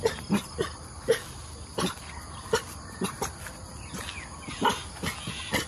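Dogs giving short, scattered barks, one or two a second, the loudest about four and a half seconds in, over a steady high insect drone.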